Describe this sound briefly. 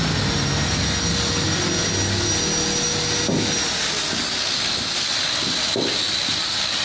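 A power woodworking machine runs in long bouts, its whine rising, holding and falling in pitch over a steady workshop hum. About seven sharp wooden knocks come through it as solid-wood stool parts are handled and fitted together.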